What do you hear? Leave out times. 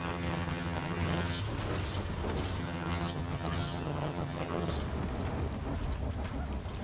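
Volkswagen Amarok 3.0 V6 turbodiesel running hard under load on a steep climb, its tyres spinning on loose stone and flinging gravel that clatters with many small clicks.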